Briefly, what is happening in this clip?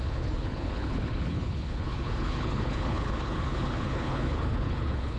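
Motorcycle engine running while the bike is ridden, its note shifting several times as the rider eases off and opens the throttle.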